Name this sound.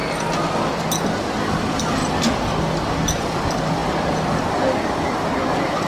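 starting pistol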